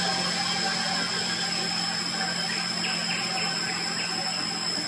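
Steady outdoor background noise: a continuous hiss with a constant high-pitched whine and fainter steady low hums, with no distinct calls.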